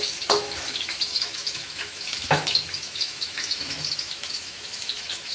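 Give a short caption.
Chopped garlic sizzling in hot oil in a wok. A wooden spatula stirs it, scraping and knocking against the pan now and then, and each knock rings briefly.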